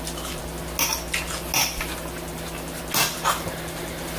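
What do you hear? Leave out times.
Eating salad: scattered sharp clicks and crunches.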